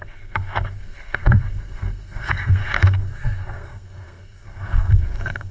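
Boat being rowed: sharp wooden knocks of oars working in their oarlocks, the loudest about a second in, and splashes of water from the strokes, over a low rumble.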